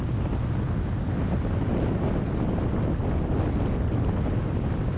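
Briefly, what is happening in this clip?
Steady road and wind noise from a moving vehicle, with wind buffeting the microphone; a low rumble stays at the same level throughout.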